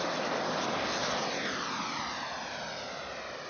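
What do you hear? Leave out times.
A radio-controlled model jet takes off down the runway and climbs away.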